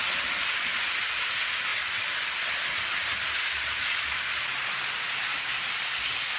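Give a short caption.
HO scale model freight train running on its track: a steady, hiss-like rolling of metal wheels on rail.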